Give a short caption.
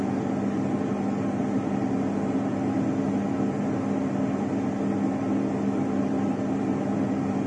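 Hot-air rework station blowing steadily: an even hiss of air over a low motor hum, while it heats a thick circuit board.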